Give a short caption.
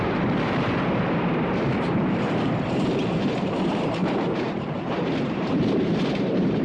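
Dense film battle noise: tanks running with their tracks clattering, mixed with gunfire and explosions.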